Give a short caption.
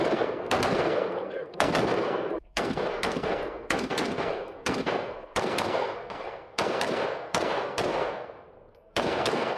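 AR-15-style rifles fired semi-automatically in fast strings of shots, each sharp crack trailing off before the next, with a few brief pauses between strings.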